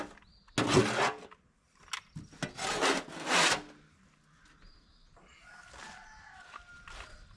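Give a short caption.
Chicken manure and leaves being scraped and scooped into a cast iron tub for a worm bin: a series of harsh scraping strokes, some in quick runs, many with a low ringing tone from the metal.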